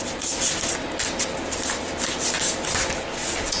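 A deck of reading cards being shuffled by hand: soft, irregular flicks and rustles of the cards.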